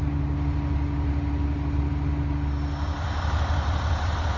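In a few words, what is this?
diesel engine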